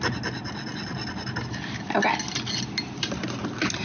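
A metal jewelry hook clasp rubbed back and forth on a black testing stone, a faint rapid rasping that stops about two seconds in, followed by a light click near the end. The rubbing leaves a streak of metal on the stone for an acid test of whether the piece is sterling silver.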